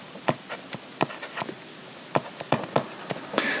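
Stylus tip tapping and clicking on an iPad's glass screen while handwriting a short label: a string of irregular light clicks.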